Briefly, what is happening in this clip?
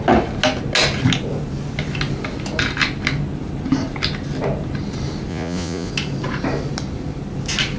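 Small screws and parts handled by hand on a plastic encoder wheel and a wooden tabletop: irregular light clicks and taps, a few sharper ones, over a faint steady low hum.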